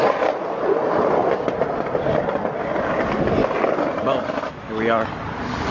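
Indistinct chatter of several people on a city sidewalk, with scattered sharp clicks and knocks and street noise behind.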